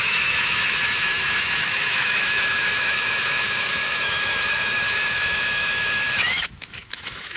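Cordless drill driving an ice auger into the ice: a steady high whine for about seven seconds that sinks slightly in pitch as it goes, rises briefly, then cuts off.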